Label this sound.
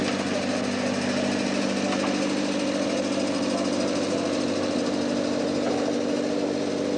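tram engine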